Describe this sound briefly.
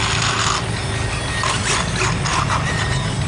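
Losi Promoto-MX RC dirt bike's brushless electric motor and chain drive whirring on asphalt, the whine rising and falling as it speeds up and slows through turns, with mechanical rattles.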